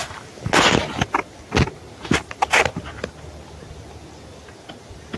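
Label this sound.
footsteps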